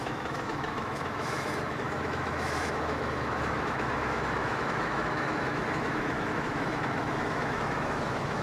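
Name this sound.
crossing bell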